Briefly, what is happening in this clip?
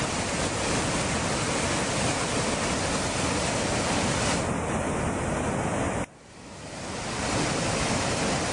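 Waterfall, heavy white water pouring over rock: a loud, steady rush of falling water.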